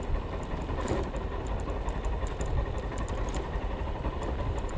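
A car or other road vehicle running along the road, heard from inside the cabin: a steady engine and road rumble with many small rattling clicks.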